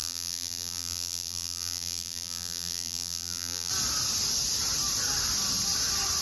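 A steady, high-pitched chorus of insects from the surrounding trees, with a few faint bird chirps now and then.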